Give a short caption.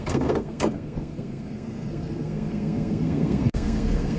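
Pickup truck engine idling, heard from inside the cab.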